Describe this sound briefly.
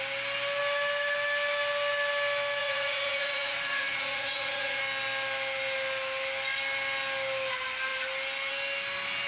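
Dremel rotary tool with a small drill bit, boring a hole through a wooden pencil.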